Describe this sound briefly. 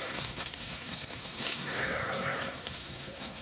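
Sheep bleating.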